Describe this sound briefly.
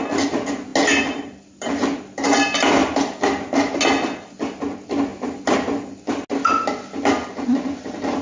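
Steel spoon scraping and clinking against a metal pot as thick spice masala is stirred and fried.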